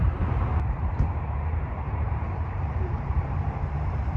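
Steady low rumble of a moving vehicle's road and engine noise.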